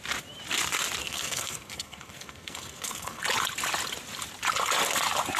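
Water sloshing and splashing in irregular bursts, starting about half a second in and loudest near the end.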